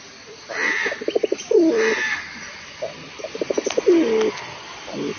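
Mukhi fancy pigeon cooing: two phrases, each a quick run of pulsing notes ending in a longer rolling coo that rises and falls.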